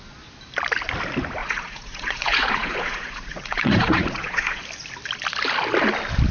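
Paddle strokes swishing and splashing as a small boat is paddled through water, roughly one stroke every second or two, with a sharp thump about three and a half seconds in.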